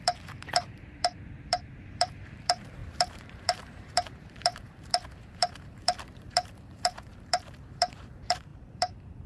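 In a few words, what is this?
metronome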